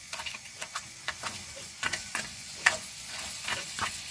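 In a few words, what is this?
frying pan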